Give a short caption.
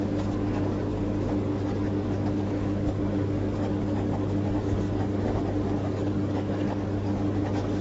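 Pilot V5 Hi-Tecpoint gel pen's 0.5 mm tip writing on Rhodia dot-pad paper: faint scratching of pen strokes, over a steady low hum.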